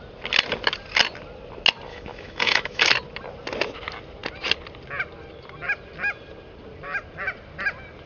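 Dry grass crackling and brushing against the camera for the first few seconds, then a series of short Canada goose honks, two or three a second, over the second half.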